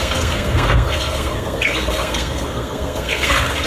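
Water running and splashing in a kitchen sink as quinoa is rinsed in a strainer, uneven in strength, with a short click just before the two-second mark.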